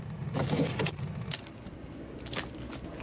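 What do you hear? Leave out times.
Rummaging through food and kitchen things in a truck cab: scattered knocks, clicks and rustling over a steady low hum.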